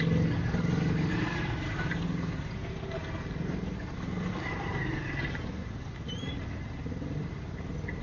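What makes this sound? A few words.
level crossing alarm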